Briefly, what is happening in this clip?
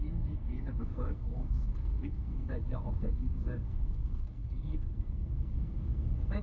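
Inside a moving bus: a steady low engine and road rumble, with a person's voice talking over it.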